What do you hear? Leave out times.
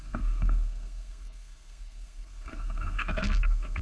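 Handling noise from a GoPro mounted on a bow as the bow is moved around in a treestand.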